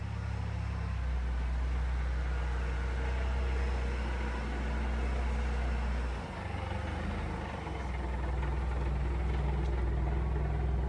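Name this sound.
forklift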